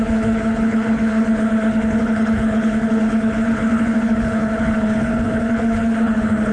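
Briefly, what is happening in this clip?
FPV quadcopter's electric motors and propellers whining steadily in cruising flight, heard from the onboard camera over the rush of wind.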